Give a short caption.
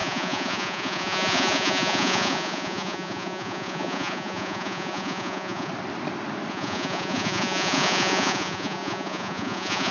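Small waves breaking and washing up a sandy beach.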